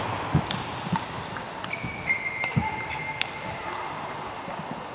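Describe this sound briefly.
Table tennis ball clicking off paddles and the table in a doubles rally.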